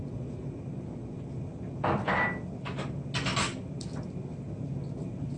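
Metal kitchenware clinking: a few knocks and clinks between about one and a half and three and a half seconds in, one leaving a short ringing tone, over a steady low background hiss.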